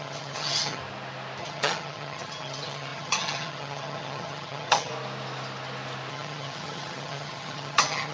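A spatula knocking against an iron tawa: four sharp clinks a second or more apart, over a steady low hum.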